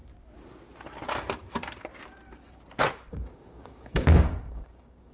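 A few scattered knocks and clicks of things being handled off-camera, with a cluster about a second in and the loudest thump about four seconds in.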